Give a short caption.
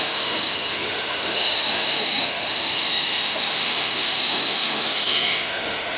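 Container wagons of a departing freight train rolling past with a high-pitched wheel squeal made of several shrill tones.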